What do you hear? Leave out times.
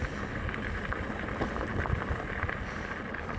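Mountain bike riding a dirt singletrack trail: a steady rush of wind and tyre noise on the camera microphone, with irregular low thumps and rattles.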